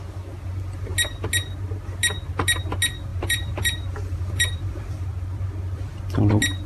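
Visonic PowerMax Express alarm control panel keypad beeping once for each key press as a phone number is entered digit by digit: a quick run of short high beeps, then two more spaced out near the end, over a steady low hum.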